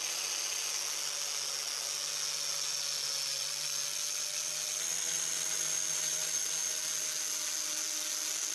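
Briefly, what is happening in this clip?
Power tool running a wire cup brush against the steel adze head, scouring off rust and scale, with a steady whine.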